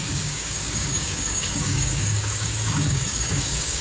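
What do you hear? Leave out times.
Kitchen faucet running in a steady stream into a stainless steel sink while a scaled striped bass is rinsed under it.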